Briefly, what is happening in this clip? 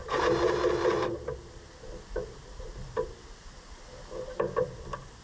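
Grease gun being pumped into grease fittings on an Oliver 520 baler.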